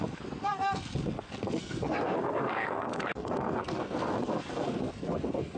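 Water splashing and sloshing in a stock-tank pool as an American Water Spaniel swims and scrambles at the rim, with a few short, high-pitched calls over the splashing.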